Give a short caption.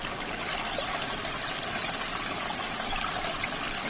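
Water trickling steadily.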